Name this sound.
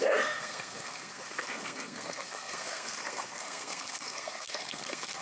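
dog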